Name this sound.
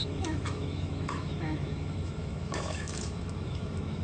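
cricket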